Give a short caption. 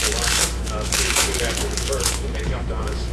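Foil wrappers of 1996-97 Fleer basketball card packs crinkling and tearing as they are opened by hand, in irregular bursts of rustling, over a steady low hum.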